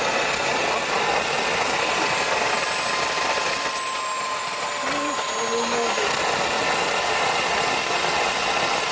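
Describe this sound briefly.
Homemade gas-fired turbocharger jet engine running: a loud, steady rushing roar of combustion with a steady whine from the spinning turbocharger.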